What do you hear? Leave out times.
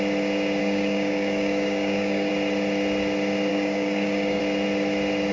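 Front-loading washing machine in its spin cycle, the drum held at a steady top speed: a constant motor whine made of several steady tones.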